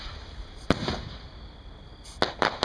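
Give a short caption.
Aerial fireworks shells bursting.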